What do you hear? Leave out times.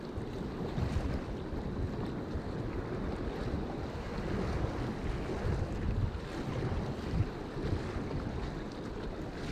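Whitewater rapids rushing and splashing around a kayak, with wind buffeting the microphone.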